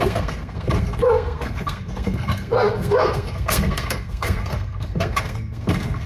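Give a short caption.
Repeated thumps of feet bouncing on a backyard trampoline.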